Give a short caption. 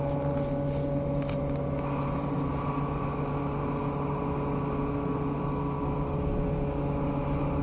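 Air compressor running steadily with a constant low hum.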